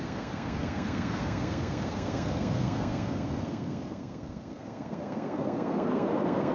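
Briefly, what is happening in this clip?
Waves breaking on a shingle beach of rounded pebbles and washing up over the stones, with the slow suck and clatter of the water through the pebbles.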